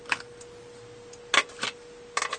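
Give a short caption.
Small items (cell phones, remotes, jewelry) clinking and clattering as they are lifted by hand out of a metal tin and set down on a table, in irregular bursts of sharp knocks.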